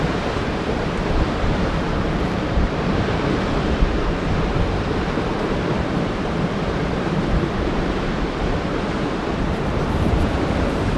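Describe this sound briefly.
Sea swell washing steadily against rocks, with wind rumbling on the microphone.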